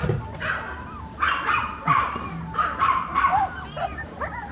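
Puppies yapping: a run of short, high-pitched yips with a few whines in between, loudest around the middle.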